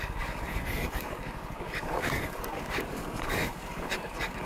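Hero Splendor motorcycle's single-cylinder engine running at low speed as the bike crawls over a rough, stony track. Scattered rattles and knocks come from the bike jolting over the stones.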